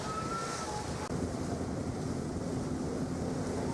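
Steady, loud rumble of a ferry's engines and the rushing of water along the hull, heard from on board. A little over a second in the sound shifts and a steady low hum sets in.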